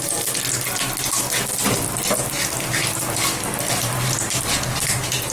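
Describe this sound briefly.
Panch phoron seeds and bay leaves sizzling in hot oil in a wok, the seeds crackling and popping as a spatula stirs them. The crackling is the sign that the seeds have spluttered and the tempering is ready.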